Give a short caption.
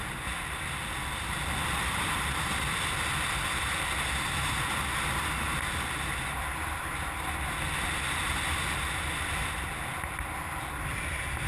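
Wind rushing and buffeting over the microphone of a camera on a hang glider in flight.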